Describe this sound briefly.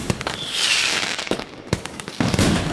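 Aerial fireworks display.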